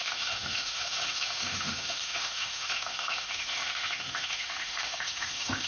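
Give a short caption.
Sliced red onions sizzling as they fry in hot ghee in a non-stick saucepan. A wooden spatula stirs them, knocking and scraping against the pan now and then.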